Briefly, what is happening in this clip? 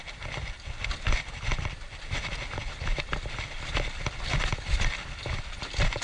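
Minsk motorcycle ridden over a rocky dirt track: a low rumble with uneven knocks and rattles as the wheels jolt over stones.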